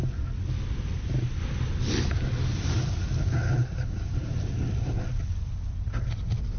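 Paramotor engine running at idle as a low, steady rumble, with wind buffeting the microphone.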